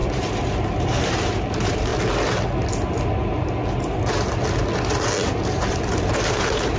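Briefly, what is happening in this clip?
Plastic packaging rustling and crinkling in irregular handfuls: a plastic mailer bag and clear poly bags being opened and rummaged through, with a few louder crackles.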